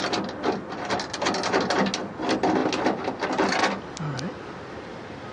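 Rapid metallic clicking and rattling for about four seconds, then it stops: the steel cab door pillar of a 1964 Ford F100 being pushed and pulled by hand to test a freshly tapped 10-32 screw mount.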